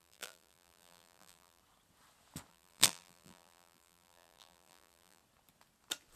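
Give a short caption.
Dry wood cracking and knocking as branches are snapped and set in place: about eight sharp cracks at irregular intervals.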